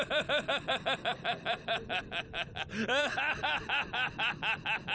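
Anime villain Donquixote Doflamingo's long, rapid chuckling laugh, a quick even run of short 'fu' syllables at about five or six a second, with one louder syllable that rises and falls about three seconds in.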